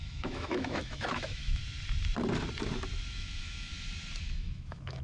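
Knocks and plastic clatter of an HPI Jumpshot Flux RC car being handled as its body shell comes off and the chassis is set down on gravel for a battery swap: a handful of short knocks, the loudest about halfway through.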